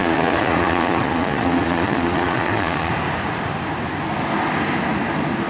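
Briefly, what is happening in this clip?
Airbus A321-200 twin jet engines running at low thrust as the airliner taxis and turns onto the runway.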